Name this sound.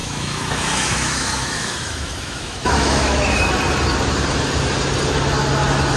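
boat engine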